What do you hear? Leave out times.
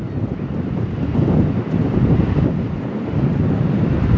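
Wind buffeting the microphone.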